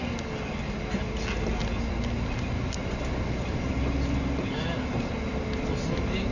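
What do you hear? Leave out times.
Coach bus heard from inside the passenger cabin while driving.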